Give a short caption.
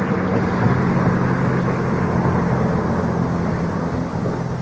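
A steady low mechanical drone, like an engine running, under a constant hiss of background noise.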